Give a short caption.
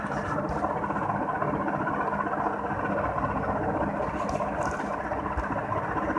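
Steady background room noise with a low hum, no speech.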